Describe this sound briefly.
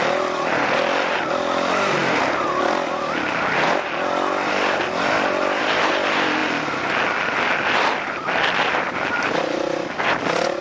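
Dirt bike engine being ridden hard around a dirt track, its pitch rising and falling again and again as the throttle is opened and closed, over a steady rushing noise.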